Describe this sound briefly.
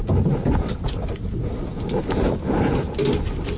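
Wind buffeting the microphone as a steady rumble on an open boat, with scattered small clicks and knocks of gear being handled.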